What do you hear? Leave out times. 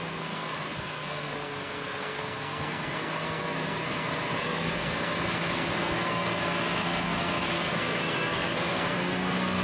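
Winch motor hauling a Toyota Land Cruiser 200 slowly out of a river.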